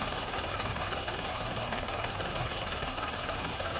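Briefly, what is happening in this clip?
John Deere 5105 tractor's three-cylinder diesel engine running steadily while the tractor is driven.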